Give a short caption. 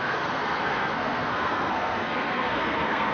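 A passenger train of green coaches passing at speed close by: a loud, steady rushing noise of steel wheels running on the rails.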